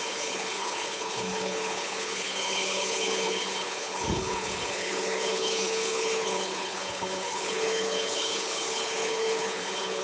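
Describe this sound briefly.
Bagless vacuum cleaner running steadily, with an occasional knock as it is worked over the floor.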